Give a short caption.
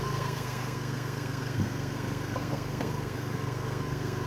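Small motorcycle engine running steadily as the bike is ridden along a dirt trail.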